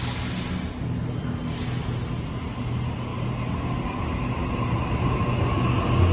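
Sydney Trains A set (Waratah) double-deck electric train pulling away, its traction motors' whine rising slowly in pitch as it accelerates over a low rumble that grows louder. A hiss sounds near the start and again about one and a half seconds in.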